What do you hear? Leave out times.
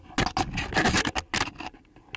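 Wind rushing over a camera microphone during a tandem paraglider launch run.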